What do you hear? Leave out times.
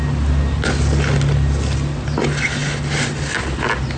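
A table knife scraping and pressing loose, fibrous potting soil in a ceramic pot, with a handful of sharp taps of the blade.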